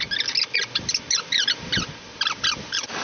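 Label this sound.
brake parts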